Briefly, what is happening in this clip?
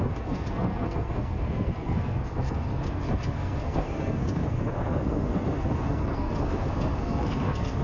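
Steady rumble of wind on the microphone mixed with road and traffic noise while riding a bicycle.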